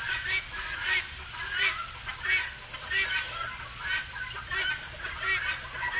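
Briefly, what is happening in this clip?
A large flock of wild birds calling as it flies over.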